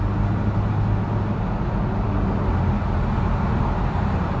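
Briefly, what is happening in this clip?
Car driving through a road tunnel: steady tyre and engine noise.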